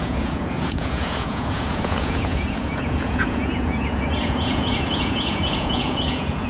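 A bird calling a quick series of about eight short, high chirps, about four a second, over a steady low outdoor background. A single sharp click sounds about a second in.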